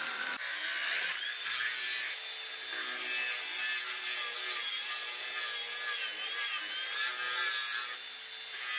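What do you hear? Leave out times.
Angle grinder with a thin cut-off wheel cutting through rectangular steel tubing clamped in a vise.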